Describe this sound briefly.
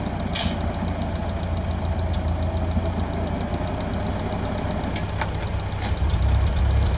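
1948 Ford 8N tractor's four-cylinder flathead engine idling steadily.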